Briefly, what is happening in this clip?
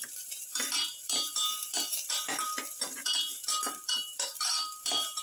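A spatula stirring and scraping garlic cloves and shallots around a stainless steel pan.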